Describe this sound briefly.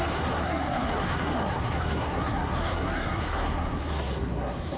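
Small narrow-gauge diesel locomotive's engine running as it moves along the track, its low note stepping up and down several times as the throttle is opened and eased.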